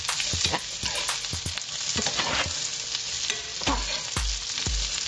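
Bell peppers and onion sizzling in a nonstick frying pan while a spatula stirs them, with quick clicks and scrapes of the spatula on the pan. From about three and a half seconds in, low thumps come about twice a second.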